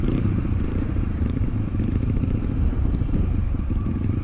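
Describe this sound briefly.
Supermoto motorcycle engine running steadily while riding, a continuous low rumble with no revving up or down.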